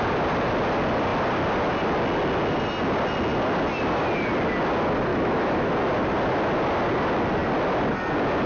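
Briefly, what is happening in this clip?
Onboard sound of a Parkzone Stryker electric RC flying wing in flight: a steady rush of wind and propeller noise.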